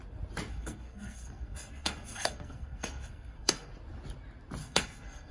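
Sharp, irregular snaps and scuffs of a martial artist moving through a form: the loose uniform cracking with the strikes and shoes scraping on terracotta tiles. About seven snaps in all, the loudest around three and a half and four and a half seconds in.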